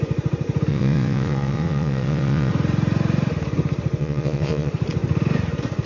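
Motorcycle engine running steadily while riding along, its exhaust giving a rapid, even beat.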